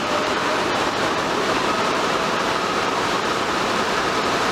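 R142A subway train pulling out of the station: a steady rumble of wheels on rails with a high, steady whine.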